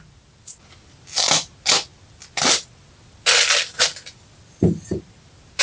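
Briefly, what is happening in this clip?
Electric drill spinning a plastic-bottle tumbler full of loose chips with a brass buckle inside.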